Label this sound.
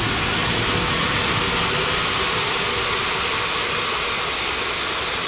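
grain unloading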